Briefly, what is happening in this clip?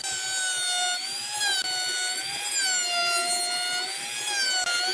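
Handheld electric trim router running with a high whine as it routes the edges of wooden pieces. Its pitch keeps dipping and rising as the bit cuts into the wood.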